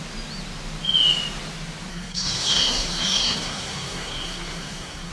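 Small birds chirping: short, high, down-slurred notes, the loudest a little under a second in and a quick cluster of several around two to three seconds in, over a faint low hum.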